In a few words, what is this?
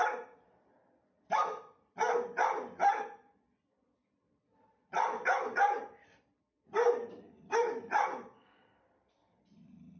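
dog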